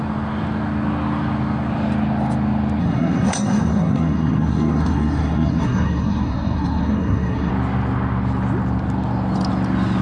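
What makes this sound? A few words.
golf club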